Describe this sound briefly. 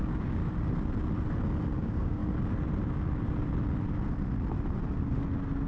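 Yamaha R1 sport bike at highway speed: a steady loud rush of wind over the microphone with the inline-four engine humming underneath.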